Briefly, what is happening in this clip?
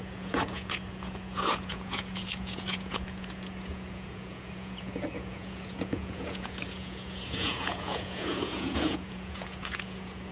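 Green painter's masking tape being peeled off a freshly painted boat hull in a series of irregular crackling tearing pulls, with the stripped tape crumpling in the hand.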